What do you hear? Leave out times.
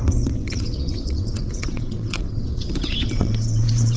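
Light clicks and knocks from handling a small pickerel and fishing tackle in an aluminium jon boat, over a steady low hum, with birds chirping a few times.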